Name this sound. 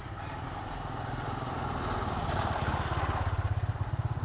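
engine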